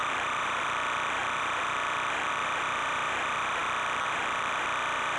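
A steady mechanical hum and hiss with a constant whine in it, never changing in level and with no separate knocks or clicks.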